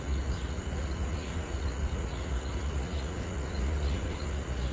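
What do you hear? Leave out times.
A cricket trilling without a break, one steady high-pitched note, over a low background rumble.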